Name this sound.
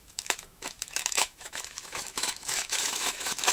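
aluminium foil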